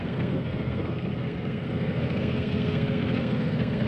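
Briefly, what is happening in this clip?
Diesel locomotive engine running steadily as it hauls a long freight train, a low even drone.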